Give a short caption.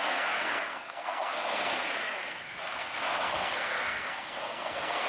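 Skis scraping over plastic artificial-snow mats on a mogul run.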